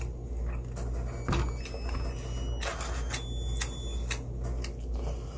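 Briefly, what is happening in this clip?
A person eating pork galbi and rice up close: chewing, with frequent sharp clicks through the whole stretch, over a steady low hum.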